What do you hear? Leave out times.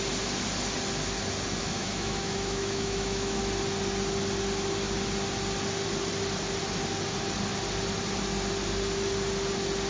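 Roller conveyor shot blast cleaning machine running: a steady machine hum with a strong constant tone over an even hiss.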